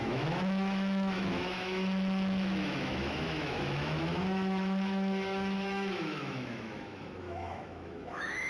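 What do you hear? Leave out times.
A small engine revving hard and held at high speed, dropping back and revving up again a few times, loudest through the long held stretches.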